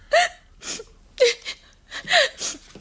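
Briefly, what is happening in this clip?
A woman crying: short, high-pitched whimpering sounds with wavering pitch, broken by brief pauses.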